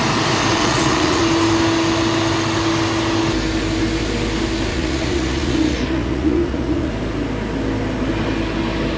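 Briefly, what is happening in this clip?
Heavy vehicles, among them a self-loading concrete mixer truck and a JCB telehandler, driving slowly past one after another with their engines running, a steady hum over street noise.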